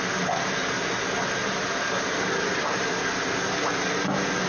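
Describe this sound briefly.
Bathroom sink tap running steadily into the basin.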